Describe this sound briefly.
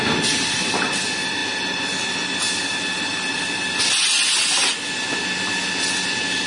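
Toilet-paper rewinding machine running through its winding cycle.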